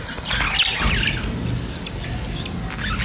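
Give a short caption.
A flock of budgerigars chirping and chattering continuously, many short overlapping calls, over a steady low hum.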